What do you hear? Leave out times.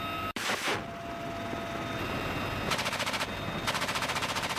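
Door-mounted machine gun on a UH-1Y Venom helicopter firing long rapid bursts, over a steady whine and running noise from the helicopter. The sound changes abruptly several times.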